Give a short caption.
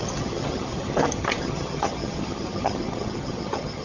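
Steady high-pitched buzzing of insects in surrounding vegetation, with scattered sharp clicks of footsteps on pavement.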